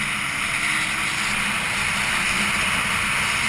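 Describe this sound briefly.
Wind rushing over the camera microphone on a moving motorcycle, with the engine note faint underneath, its pitch drifting up and down a little.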